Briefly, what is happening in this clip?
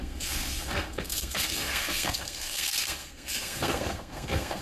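Groceries being handled and set down on a tiled floor: packaging rustling and crinkling.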